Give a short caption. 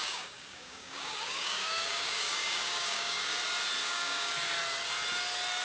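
Electric chainsaw cutting into a block of ice: a steady motor whine with the chain rasping through the ice, the pitch shifting as the saw bites.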